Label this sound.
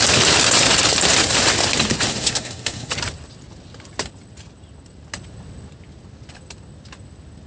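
rustling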